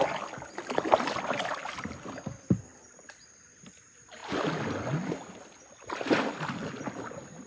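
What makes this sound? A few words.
water splashing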